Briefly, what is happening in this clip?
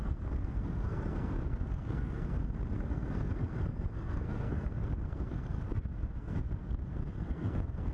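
Motorcycle riding at a steady cruising speed: wind rushing over the microphone mixed with the engine and road noise.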